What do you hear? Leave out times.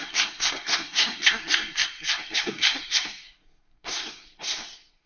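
Hand ratchet wrench clicking as a fuel-tank mounting bolt is tightened.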